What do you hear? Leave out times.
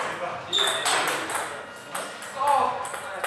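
Table tennis rallies: the ball clicking rapidly back and forth off the paddles and a Joola table, with short breaks between points.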